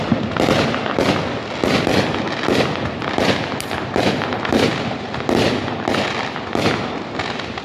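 Aerial fireworks going off in a rapid, even string of sharp bangs, about two a second.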